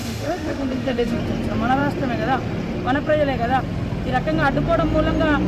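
A woman speaking Telugu continuously at conversational pace, over a low steady rumble.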